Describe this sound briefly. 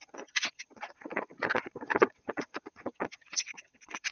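A cardboard toy box with a clear plastic window being handled and opened.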